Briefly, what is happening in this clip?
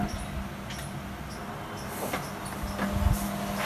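A low steady hum with a few light clicks.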